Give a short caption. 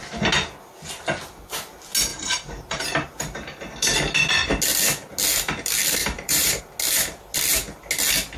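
Hand screwdriver driving screws to fix an aluminium gantry plate to a CNC router frame.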